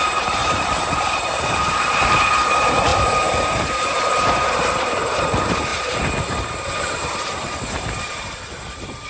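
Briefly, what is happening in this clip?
Aérospatiale Gazelle helicopter lifting off and flying away.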